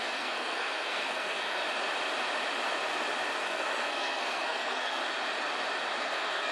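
Torrential rain on a barn roof: a loud, steady rush of noise.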